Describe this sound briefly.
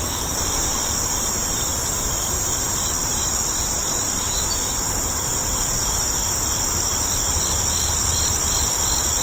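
Crickets or other singing insects chirring.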